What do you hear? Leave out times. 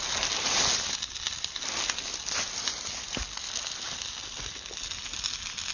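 Food sizzling over a small wood fire, with fine crackling throughout.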